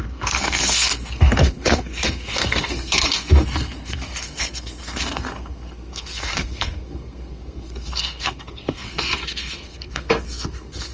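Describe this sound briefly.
Stickers being peeled off their backing sheet with metal tweezers and pressed onto a paper journal page.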